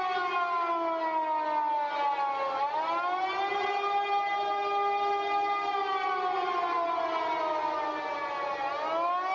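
Outdoor air-raid siren wailing: its pitch holds, then falls slowly and sweeps quickly back up, twice, about six seconds apart.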